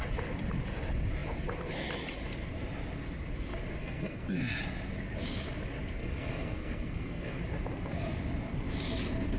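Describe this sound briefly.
Wind buffeting the microphone and tyre rumble as a fixed-gear bike rolls along an asphalt street, with scattered light clicks and knocks.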